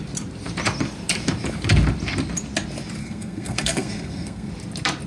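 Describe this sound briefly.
Small metal clicks and scraping as a bobby pin is worked in the lock of a lever door handle, with the handle rattling.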